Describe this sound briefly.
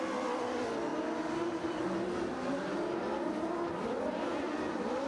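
Several Buggy 1600 autocross buggies racing through a dirt corner. Their high-revving engines overlap, each rising and falling in pitch as they accelerate and ease off.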